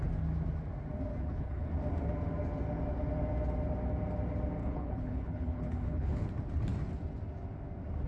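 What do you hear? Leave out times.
Scania K94UB bus's rear-mounted diesel engine and ZF Ecomat automatic gearbox heard from inside the cabin while the bus drives, over a steady low road rumble. The engine note rises and falls several times as the bus accelerates and changes speed.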